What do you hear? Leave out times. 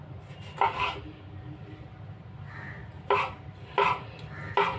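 Kitchen knife cutting tomatoes on a wooden cutting board.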